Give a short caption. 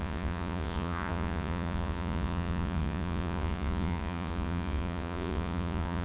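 Steady city street traffic: a continuous wash of road noise with the low hum of engines running, and faint passing voices now and then.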